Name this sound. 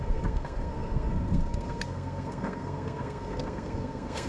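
wind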